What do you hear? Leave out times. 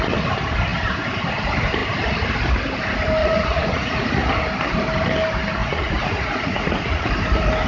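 Steady roar of a muddy flash-flood torrent plunging down a cliff as a waterfall, a dense rushing noise that never lets up. Faint short tones come and go above it.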